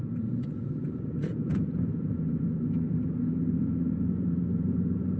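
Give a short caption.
Car on the road: a steady low rumble of engine and tyre noise that grows gradually louder.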